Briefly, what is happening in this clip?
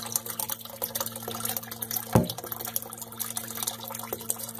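Paired 12 V DC submersible radial pumps running under water and throwing a jet of water up in a head test, the water splashing back into the tank.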